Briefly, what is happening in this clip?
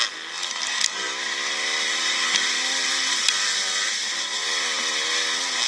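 1955 Maico's two-stroke single-cylinder engine revving up and falling back again and again as it is ridden round a motocross track. A few sharp knocks come through.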